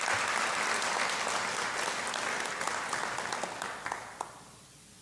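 Audience applauding, a dense patter of claps that dies away about four and a half seconds in.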